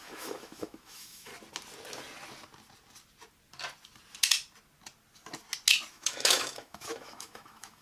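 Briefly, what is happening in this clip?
Hands handling a cardboard product box: tapping, sliding and scraping on the card, with sharp ticks and a tear as the seal sticker is peeled and the box is opened.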